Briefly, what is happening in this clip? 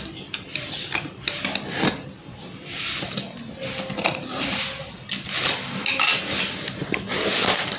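Scissors cutting through packing tape and a cardboard parcel being torn open, with repeated crinkly rustling swells and scattered sharp clicks.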